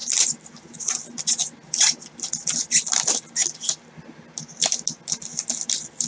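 Wrapper of a 1989 Score football card pack crinkling as it is sliced open with a blade and handled in gloved hands: a rapid, irregular run of short crackles and scratches.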